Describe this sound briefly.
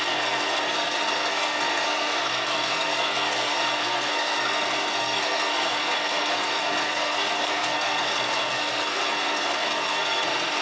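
Gamet metal lathe running with a steady whine of many even tones as the boring tool takes a light finishing cut in a connecting rod's white-metal big-end bearing, the finish coming out without chatter.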